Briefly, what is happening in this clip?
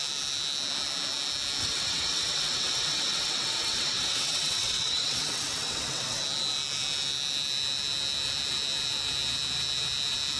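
Electric permanent-makeup tattoo pen running with a steady high-pitched buzzing whine as the needle works the skin.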